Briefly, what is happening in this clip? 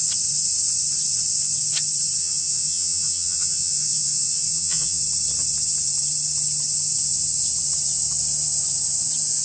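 Loud, steady, high-pitched chorus of cicadas, with a low steady hum underneath from the distant hovercraft's engines.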